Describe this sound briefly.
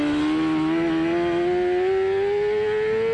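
Onboard sound of a 600-class racing motorcycle engine at speed on track.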